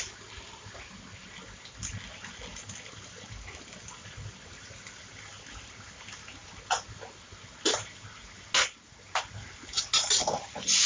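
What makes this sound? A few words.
wok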